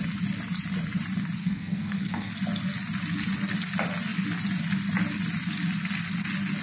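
Chopped onion, garlic and tomato sizzling steadily in a nonstick frying pan while a wooden spatula stirs them, with the spatula scraping and tapping on the pan now and then.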